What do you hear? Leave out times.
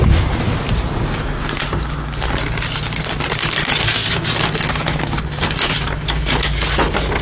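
A paper envelope being opened and a folded letter pulled out and unfolded.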